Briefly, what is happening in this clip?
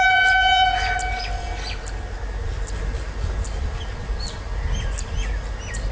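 Indian Railways locomotive horn.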